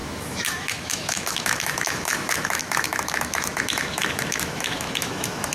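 Spectators clapping: a scattering of separate hand claps starts about half a second in, builds, then thins out before the end.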